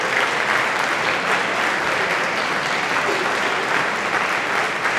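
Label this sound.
audience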